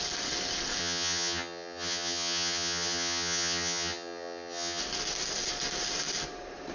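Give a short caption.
Stick (MMA) arc welding with a Daniu MINI MMA-200 inverter welder, a 2 mm electrode on 2 mm steel sheet at reduced current. The arc is struck in three short bursts.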